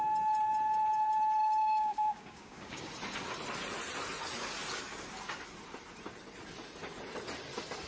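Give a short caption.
Diesel locomotive horn sounding a string of blasts on one steady pitch.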